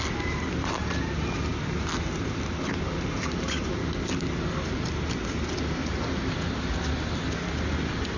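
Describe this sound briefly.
Thick slime being stretched and squeezed by hand in plastic containers: scattered small sticky clicks and pops.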